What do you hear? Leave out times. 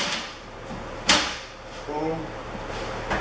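Laminated shelf boards being knocked and pressed down into the steel frame of a boltless storage rack, seated by hand so they lie flat. The knocks are short and scattered, some coming in quick runs of two or three.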